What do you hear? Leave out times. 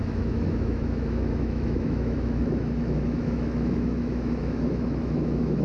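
Wakesurf boat's inboard engine running steadily under way, a continuous drone mixed with wind rushing over the microphone.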